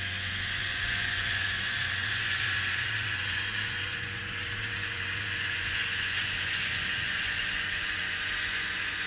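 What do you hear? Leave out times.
A vehicle's engine running steadily.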